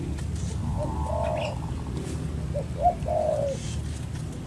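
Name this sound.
dove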